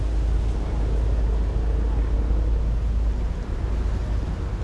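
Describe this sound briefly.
Wind buffeting the microphone.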